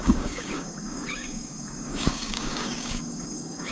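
Steady high-pitched insect chorus, a shrill trilling from the forest on the riverbank that swells now and then, with a couple of faint knocks.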